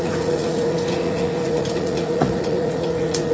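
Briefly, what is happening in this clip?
Wooden spoon stirring thick chipped-beef white gravy in a nonstick skillet, with scattered soft clicks and taps of the spoon against the pan, over a steady low hum.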